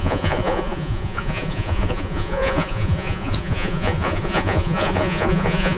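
Steady low rumble with scattered light clicks and knocks from plastic filter housings and the phone being handled.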